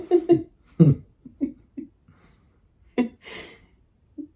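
A person laughing. The laugh trails off about half a second in and gives way to a few short, breathy chuckles and exhalations.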